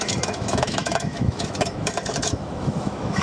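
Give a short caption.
Steel conveyor roller tubes knocking and rattling against each other as they are pulled from a pile of bent rollers, in a string of short metallic knocks. Wind buffets the microphone with a steady low rumble underneath.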